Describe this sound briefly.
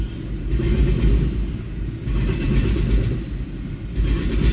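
A train passing close by.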